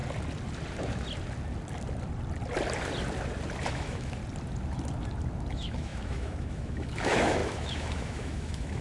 Washington St, Newport, RI, USA - Water and Birds, Newport
Sounds of water and birds in Newport, RI
Zoom h6